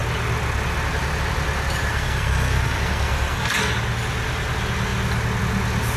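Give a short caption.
Case Super K backhoe loader's diesel engine running steadily.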